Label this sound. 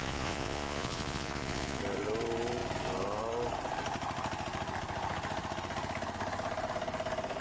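toy vehicle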